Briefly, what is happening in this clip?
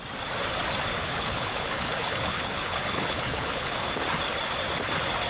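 Stream water rushing over rocks.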